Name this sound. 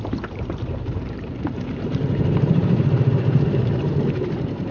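cast net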